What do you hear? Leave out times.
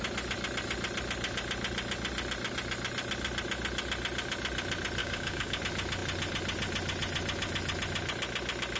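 Ford Mondeo Mk3 2.0 TDCi (FMBA) diesel idling with a steady, rapid knock from its Delphi common-rail injectors.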